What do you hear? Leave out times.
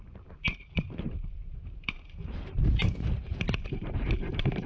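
Scattered rifle gunfire on a live-fire range: sharp, irregular cracks, sometimes several close together.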